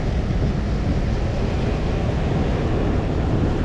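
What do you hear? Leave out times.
Steady wind rush buffeting the microphone of a GoPro suction-cupped to the windscreen of a moving BMW C 400 X scooter, with no rise or fall in level.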